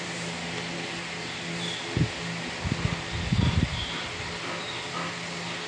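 Tarot cards being handled and laid down on a towel-covered table: soft thumps and rustles in a short cluster around the middle, over a steady low hum.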